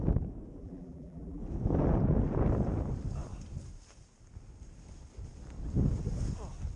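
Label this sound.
skiing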